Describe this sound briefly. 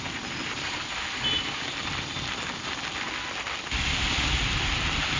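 Heavy rain pouring onto a flooded road, with traffic driving through the water and a low rumble of engines.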